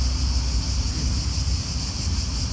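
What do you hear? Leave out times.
Wind rumbling on the phone's microphone, over a steady, high-pitched insect chorus.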